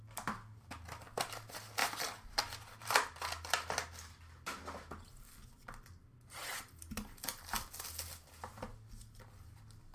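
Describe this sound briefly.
Cardboard trading-card box being torn open and its packaging crinkled and ripped.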